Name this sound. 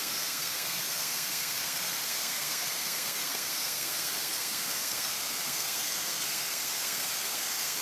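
waterfall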